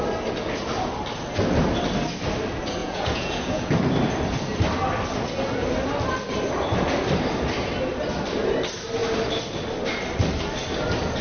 Play Center/Joypark Field Recording at Shopping Mall
The sound of the Play Center inside a shopping mall in Istanbul, Turkey.
You can hear sounds like bowling, people, air hockey.
I recorded this sound with my mobile phone.
You can use this sound any way you want.
air-hockey, airhockey, ambience, ambient, basketball, bowling, children, field, field-recording, gamecenter, joypark, kids, mall, people, play, playcenter, recording